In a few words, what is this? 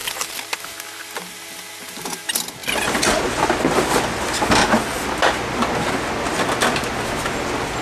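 cordless drill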